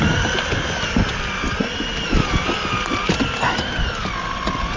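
Choppy sea water slapping irregularly against the hull of an inflatable boat, with wind buffeting and a faint steady wavering whine behind it.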